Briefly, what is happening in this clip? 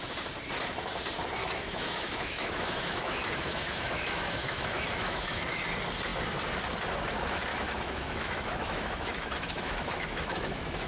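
Steam locomotives running by, the sound following the picture across several scenes.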